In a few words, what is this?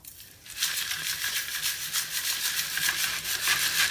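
clay flakes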